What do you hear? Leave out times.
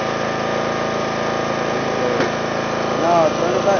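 Small gasoline engine running steadily on a log splitter, with a constant whine. A few short creaks and cracks come through at moments as wood splits.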